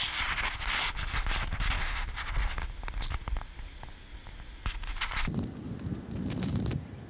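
Scraping and crackling handling noise with many sharp clicks, from a jostled moving camera and a metal luggage trolley being pushed. A low rumble comes in a little past the middle for about a second and a half.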